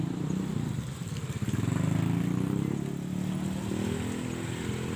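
Small motorcycle engines running close by in slow traffic, loudest about two seconds in as one passes, with the engine pitch rising after that as it speeds up.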